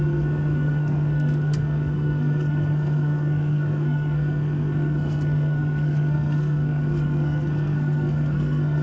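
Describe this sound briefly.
Steady drone inside the cabin of a Boeing 737-800 standing on the apron, with a strong constant low hum and a faint steady high whine. A couple of faint clicks can be heard.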